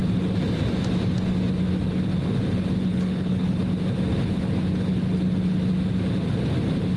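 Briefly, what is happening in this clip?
Cabin noise of an Embraer E190 airliner taxiing: a steady low hum from its GE CF34-10E turbofans at taxi power, with a strong low tone that wavers slowly and a faint high whine.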